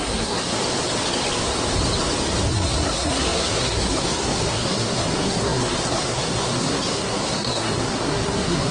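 Steady outdoor background hiss with faint, scattered high chirps from small birds, including a short double chirp near the end. A brief low rumble about two seconds in.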